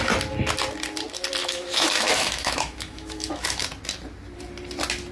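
Foil wrapper of a Pokémon Evolutions booster pack crinkling in the hands as it is opened. The crinkling is busiest in the first three seconds and lighter after that.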